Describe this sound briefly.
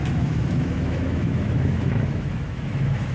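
A steady low rumble, with a few faint scrapes and taps of metal spatulas on the steel plate of a rolled-ice-cream cold pan.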